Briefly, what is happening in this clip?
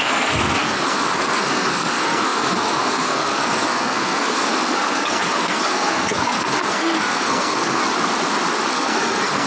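Shallow rocky river rushing over rapids: a steady, loud rush of water.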